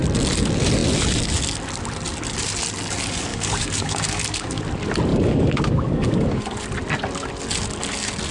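Wind gusting on the microphone over water lapping against a small aluminium boat's hull, with scattered light knocks; the gusts are strongest near the start and again about five seconds in.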